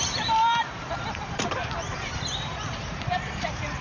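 Players' shouted calls on a football pitch, then a single sharp thud of a football being kicked a little under one and a half seconds in.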